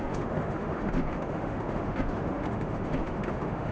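Steady rain heard through an open window, with a cuckoo clock ticking about once a second.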